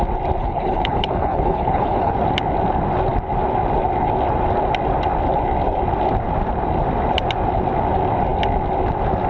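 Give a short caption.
Steady rushing noise of wind and tyres on a moving bicycle.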